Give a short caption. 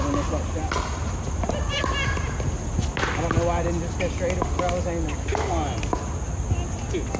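Pickleball paddles striking a hollow plastic ball in doubles rallies, with the ball bouncing on the hard court.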